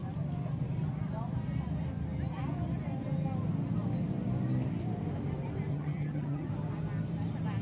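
Busy street ambience: a steady rumble of passing traffic under overlapping voices of people chatting around the sidewalk food stalls.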